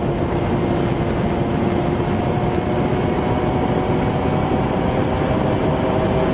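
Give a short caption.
Twin electric motors and propellers of a Twinstar RC plane in flight, a steady hum that drifts slightly in pitch, over wind rushing across the onboard camera's microphone.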